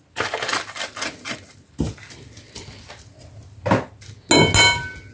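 A metal spoon stirring and scraping through onion and dill in a ceramic bowl, with light clinks. About four and a half seconds in, a few sharper clinks of spoon on bowl, one of them ringing briefly.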